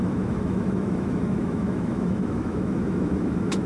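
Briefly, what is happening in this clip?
Airbus A320-214 cabin noise during the descent: the steady roar of its CFM56 engines and the airflow past the fuselage.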